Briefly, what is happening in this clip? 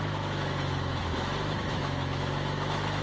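Riding lawn tractor's small gasoline engine running steadily, driving a rototiller attachment that is digging into a crushed-gravel driveway.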